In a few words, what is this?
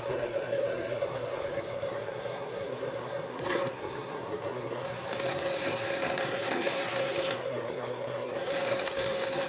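arc welder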